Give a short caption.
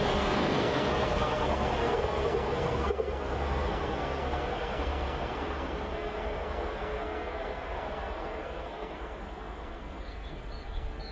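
A Northern passenger multiple unit approaching, passing close by and running away.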